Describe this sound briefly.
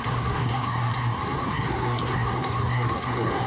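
KitchenAid Artisan stand mixer running steadily as it kneads bread dough in its steel bowl: a steady motor and gear hum with scattered light clicks.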